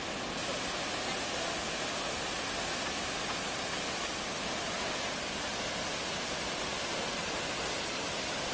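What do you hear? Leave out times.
Water pouring over a low concrete dam spillway and gushing through a side channel into churning whitewater: a steady, even rushing noise that holds at the same level throughout.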